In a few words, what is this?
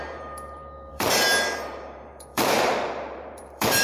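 pistol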